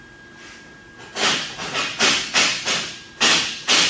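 An irregular run of about eight sharp hammer blows, starting about one and a half seconds in, each echoing briefly in the large shop.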